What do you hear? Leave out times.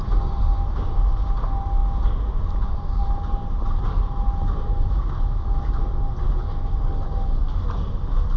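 Steady low rumble of a ferry's engines and hull vibration heard inside a passenger-deck corridor.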